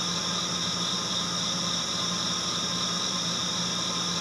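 A steady whirring hiss with a low hum underneath, unchanging throughout.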